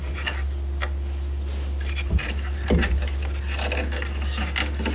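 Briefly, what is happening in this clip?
Warp threads and the wooden parts of a vertical loom being handled while it is warped: scattered light clicks and taps with soft rubbing.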